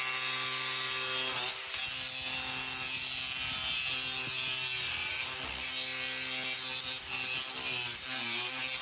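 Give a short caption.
Angle grinder with a wood-carving cutter on an extension shaft, running and grinding a round hollow into a wooden board.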